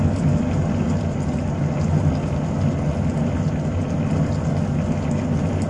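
Pumpkin and green bean lodeh simmering in a wok, a steady bubbling and crackle of the broth while coconut milk is poured in.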